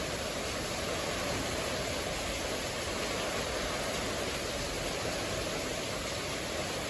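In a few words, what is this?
rain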